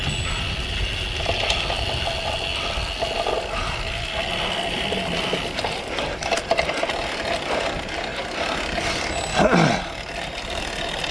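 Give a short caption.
Cyclocross bike ridden at race pace, heard from the rider's camera: a steady rumble of wind and riding noise on the microphone.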